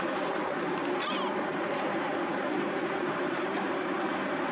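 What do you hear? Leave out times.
Steady outdoor background noise, an even hiss with no distinct source.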